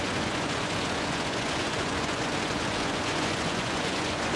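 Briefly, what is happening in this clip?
Multiplex Easy Glider Pro's electric motor and propeller running under power, heard from a camera on board the model.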